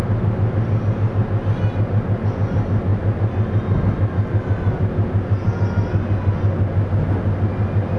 Tram ride Recorded with an Olympus LS 12 Recorder using the built-in microphones. Recorder hand held.
Bern/Berne, Schweiz/Suisse/Svizzera/Svizra, 3 September, 08:30